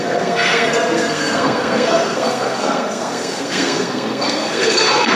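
Plates on a loaded barbell clinking as it is pulled from the floor and caught in a clean, under background voices of onlookers.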